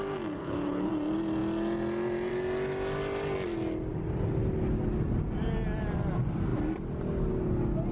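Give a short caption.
Dodge Charger Hellcat's supercharged V8 heard from inside the cabin under hard acceleration.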